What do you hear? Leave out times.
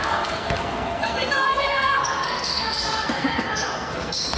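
A basketball bouncing on a hardwood gym floor during play, with players' voices calling out and echoing in a large hall.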